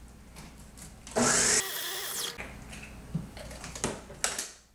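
A countertop blending appliance's motor runs in one short, loud pulse about one and a half seconds in, whipping up the mashed black bean burger mixture, then winds down. A few knocks follow near the end.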